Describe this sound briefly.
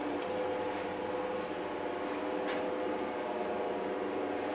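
Hütter freight elevator from 1951 travelling in its shaft: the drive running with a steady hum of several tones, with a few sharp clicks along the way.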